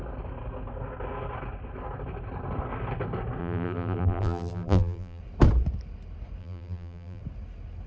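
Snowplow truck clearing the highway, a steady engine rumble and road noise that grows louder as it comes closer. Then two loud heavy thumps about a second apart.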